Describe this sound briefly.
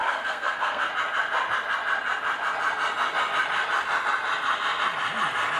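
Model freight train running along the layout track, heard from a car riding in the train: a steady, fast, even rhythmic clatter of wheels and running gear.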